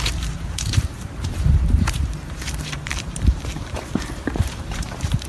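Footsteps on a concrete driveway: irregular scuffs and knocks over a low rumble on the microphone.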